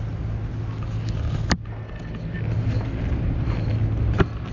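Airport terminal interior ambience: a steady low hum, broken by two sharp clicks, one just under two seconds in and one near the end.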